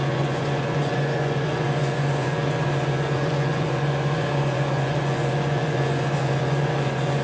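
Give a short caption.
TNF 95 vineyard tractor's diesel engine running steadily while driving a Martignani mist sprayer through a spraying pass, heard from the driver's seat.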